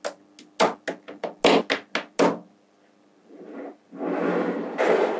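Small magnetic balls clicking sharply as strips of them snap and knock together: about ten quick clicks over two seconds. Then comes a rattling rustle as the balls shift and rub against each other, and a last single click.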